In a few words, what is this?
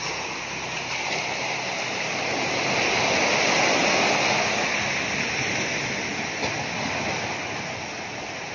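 ocean waves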